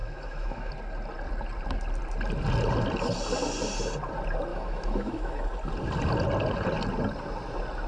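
Scuba regulator breathing heard underwater over steady water noise. Two high hisses of air drawn through the regulator, each about a second long, come about three seconds in and again near the end, with low bubbling rumbles of exhaled air between them.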